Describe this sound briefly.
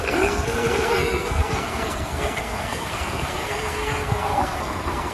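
Electric RC speedboats running out across open water, their motors a faint whine that rises and falls in pitch with the throttle, over wind on the microphone and small waves washing on the shore.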